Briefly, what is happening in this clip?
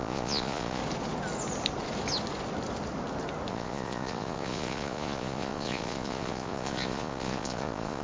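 House sparrows chirping at a seed feeder.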